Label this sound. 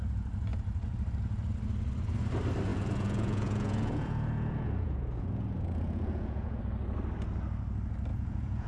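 ATV engine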